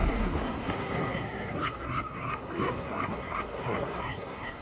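An animal's short calls repeated about three times a second, each rising and falling in pitch, after a brief steady whistle, over a steady hiss.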